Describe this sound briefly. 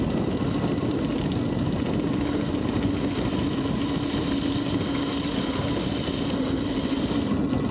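Steady wind rush and road noise on a bike-mounted action camera's microphone during a road-bike descent at about 30 mph.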